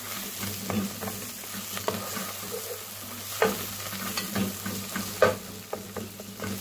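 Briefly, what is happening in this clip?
Onions and ginger-garlic paste frying in oil in a non-stick pan with a steady sizzle, stirred continuously with a spatula that scrapes and knocks against the pan.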